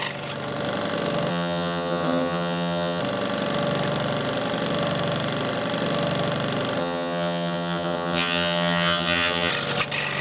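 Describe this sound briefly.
Scroll saw running steadily, its reciprocating blade cutting through a walnut shell. The cutting noise grows louder and fades several times as the nut is fed into the blade and turned.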